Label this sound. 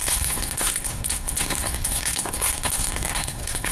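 packet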